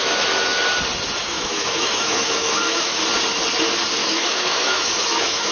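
DeWalt table saw running with its blade ripping a pine board along the fence: a loud, steady mix of motor hum and cutting noise throughout.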